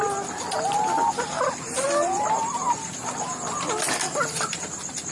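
A flock of caged brown laying hens clucking, many short rising and falling calls overlapping. A brief sharp click comes about four seconds in.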